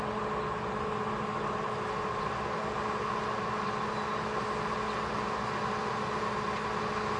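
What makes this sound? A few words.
MIG welder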